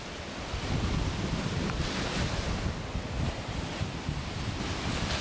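Heavy storm surf breaking on the shore ahead of an approaching hurricane, with strong wind buffeting the microphone. The rush of breaking waves swells about two seconds in and again near the end.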